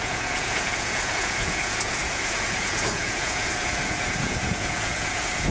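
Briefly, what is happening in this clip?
Diesel engine of a parked road-train prime mover idling steadily.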